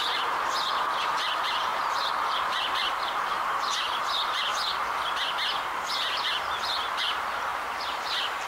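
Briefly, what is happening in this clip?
Small birds chirping faintly, many short high calls scattered irregularly, over a faint steady background hiss.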